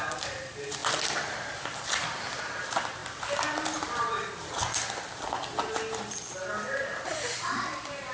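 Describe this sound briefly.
Soft clicks and rustling from a small key and lock on a fluffy toy diary being worked by hand, repeated many times without the lock opening.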